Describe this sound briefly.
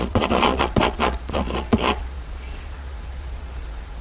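Ballpoint pen writing on paper in quick, scratchy strokes.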